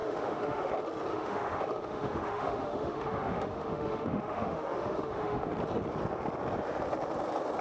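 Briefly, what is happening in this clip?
Skateboard wheels rolling over rough street asphalt, a steady loud rumbling rush.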